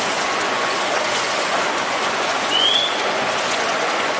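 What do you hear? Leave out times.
Steady rushing water noise from the swimming pool, splashing and churning water.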